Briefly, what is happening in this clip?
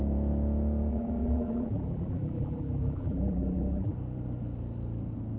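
A BMW R nineT Scrambler's air/oil-cooled boxer twin running through an Akrapovic exhaust, heard from the saddle on the move. Its note climbs in pitch under throttle and drops back sharply at each gear change, many times over.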